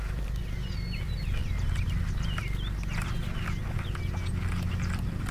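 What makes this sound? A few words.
birds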